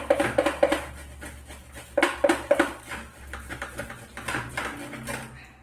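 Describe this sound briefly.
Ripe palmyra palm fruit being rubbed by hand against a metal box grater to work out its pulp and juice: runs of quick scraping strokes with a slight metallic ring, broken by short pauses.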